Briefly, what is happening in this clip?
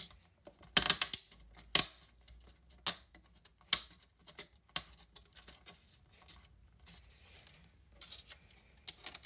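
3D-printed plastic parts clicking and tapping as accent strips are pressed and snapped into a plastic photo frame: spells of quick, sharp clicks.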